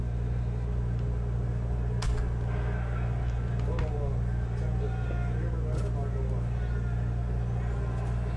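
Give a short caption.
A steady low hum under the whole stretch.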